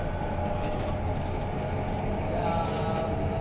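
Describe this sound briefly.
Cabin ride noise of a BYD K9UB battery-electric bus on the move: a steady rumble of tyres and road, with scattered clicks and rattles from the body and fittings. No engine note is heard.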